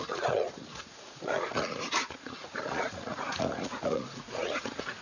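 A dog growling in play in a string of rough bursts while it tussles with a person, with scuffs and short sharp clicks among them.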